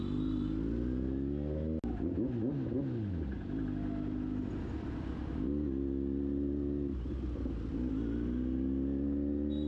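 Kawasaki Z900 inline-four engine revving under acceleration. The revs climb, fall away sharply about two seconds in, hold steady for a while, then climb again over the last few seconds.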